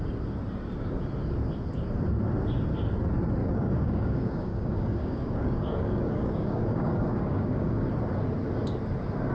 in the morning, The sound of the aircraft, Bird cry